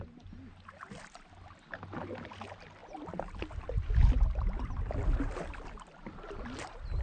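Kayak paddling on calm water: the paddle blades dipping and pulling through the water with small splashes and drips, louder from about three and a half seconds in.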